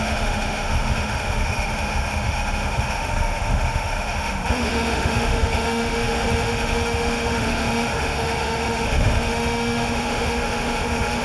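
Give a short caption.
Suzuki GSX-R sportbike's inline-four engine running at a steady cruising speed over a constant rush of wind and road noise.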